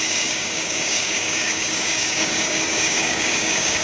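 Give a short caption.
Abrasive blasting in a blast cabinet.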